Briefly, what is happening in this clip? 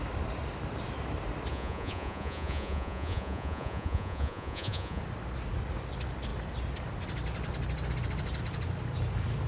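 Outdoor ambience.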